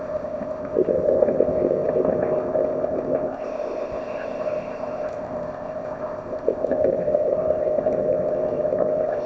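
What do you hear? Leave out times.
Scuba diver breathing through a regulator underwater.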